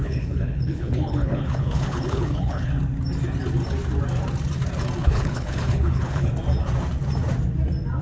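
Store ambience: indistinct distant voices over a steady low hum.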